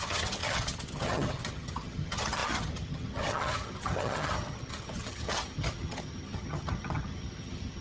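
Gritty potting soil being dropped and spread by hand in a plastic planter trough: faint, irregular rustling and scraping of grit against the plastic, the loudest scrape about three and a half seconds in.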